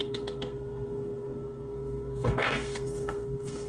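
Oracle cards being handled and shuffled: a run of light clicks, then a short, louder shuffle about two and a half seconds in. A steady faint hum runs underneath.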